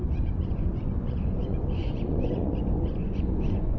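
Wild birds calling with short high chirps, several a second, over a steady low outdoor rumble.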